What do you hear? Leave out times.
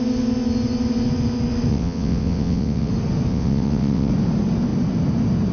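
Electric motors and propellers of a camera-carrying drone running steadily in flight, heard loud and close from the onboard camera.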